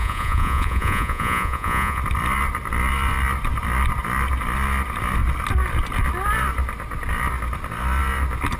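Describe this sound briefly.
Small dirt bike engine running steadily while riding along a bumpy dirt trail, heard through an onboard GoPro, with scattered short knocks from the rough ground.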